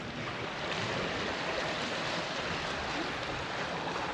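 Sea surf washing in, a steady rushing hiss that swells slightly about a second in.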